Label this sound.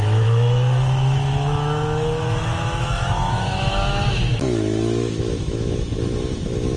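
motorcycle engine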